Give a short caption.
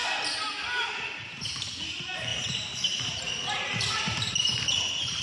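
Basketball game in play in a large gym: the ball bouncing on the court, sneakers squeaking, and indistinct voices of players and onlookers, all with a hall echo.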